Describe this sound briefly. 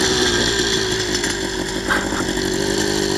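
1984 Suzuki TS185's single-cylinder two-stroke engine running under way, its revs rising and falling with the throttle.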